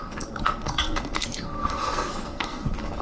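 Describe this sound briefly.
Mouth-close eating sounds: chewing, with many small sharp clicks of metal chopsticks against a bowl.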